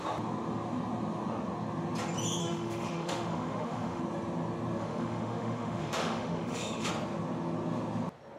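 Steady hum of shipboard laundry machinery, with two spells of steam hissing from a garment press. The hum cuts off abruptly near the end.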